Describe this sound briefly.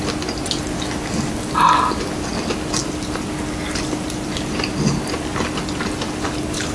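People eating with their hands.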